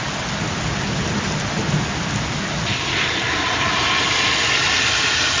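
Steady rain hiss from a heavy thunderstorm downpour, getting louder and brighter about two and a half seconds in.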